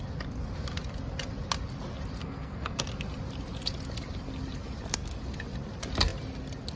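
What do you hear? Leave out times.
Hands cleaning an opened crab over a basin of water: scattered small clicks of shell and light wet squelches.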